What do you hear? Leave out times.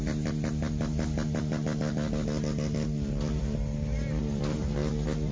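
A vehicle engine running steadily with an even, pulsing note.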